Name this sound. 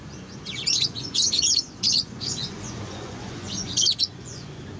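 lovebird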